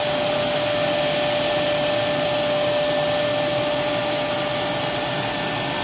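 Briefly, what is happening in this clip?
WAP GTW 10 1400-watt wet-and-dry vacuum cleaner running steadily with a constant whine, its floor nozzle sucking water off wet tiles. The level swells gently now and then.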